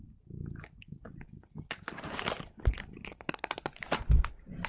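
A plastic cat-treat pouch being crinkled and handled: repeated sharp crackles and clicks that grow busier after about a second, with two dull thumps in the second half.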